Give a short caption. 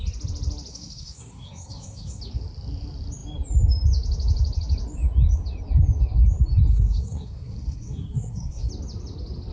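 Several small songbirds singing at once, with many short high chirps and blocks of rapid trills.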